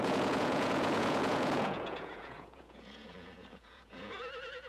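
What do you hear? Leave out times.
Gatling gun firing in two long rapid bursts.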